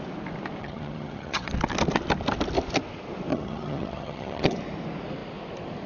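Steady wind noise on the microphone over lapping water, broken about a second in by a quick run of sharp knocks and rattles lasting about a second and a half, then one more knock a couple of seconds later.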